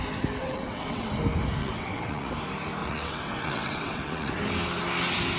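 Airbus A350's Rolls-Royce Trent XWB turbofans running at approach power as the airliner comes in on final approach with its gear down; the high rushing hiss grows louder near the end as it nears. A sharp click sounds about half a second in.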